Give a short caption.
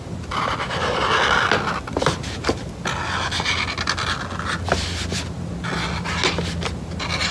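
Drawing on a paper plate: soft, scratchy strokes of a pen or pencil tip on paper in several stretches, with a few sharp little taps in between.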